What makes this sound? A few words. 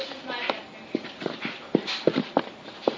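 handling noise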